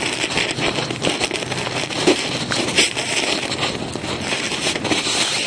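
Jacket fabric rustling and crinkling right against the phone's microphone, with handling clicks, as a jacket is pulled on; it eases off near the end.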